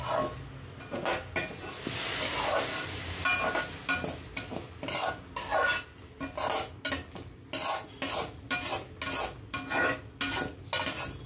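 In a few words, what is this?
spatula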